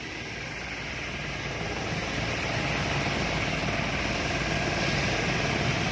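Belt-driven electric air compressor running with a steady, quiet hum and rumble, growing louder over the first two seconds.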